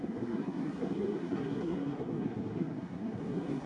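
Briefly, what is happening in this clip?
Jet aircraft's engines at takeoff thrust, a steady low rumbling roar as the plane rolls away down the runway and lifts off, with wind buffeting the microphone.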